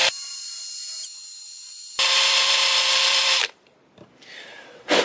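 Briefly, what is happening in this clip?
Cordless drill running forward with a pointed wood bit, boring into the plastic button of a side-release buckle: a steady motor whine with the grind of the cut.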